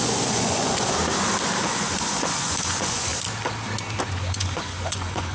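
A jump rope being turned and jumped, its rope slapping the ground in sharp clicks about three times a second, starting about half a second in, over a steady hiss.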